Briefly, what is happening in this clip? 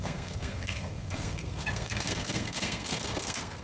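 Chain-link kennel fence rattling and scraping as a pit bull jumps up and paws at the wire.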